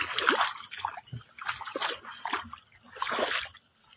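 Tall grass swishing and rustling against legs and clothing as two people push through it on foot, in irregular bursts.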